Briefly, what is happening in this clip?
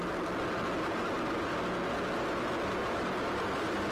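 Waverunner (personal watercraft) engine running steadily, close to a camera mounted on the craft, over a constant rush of water and wind noise.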